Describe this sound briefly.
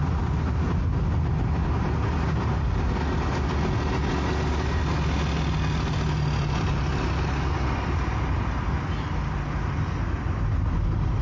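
A car driving at speed on a highway: a steady low rumble of engine and road noise with the hiss of passing traffic.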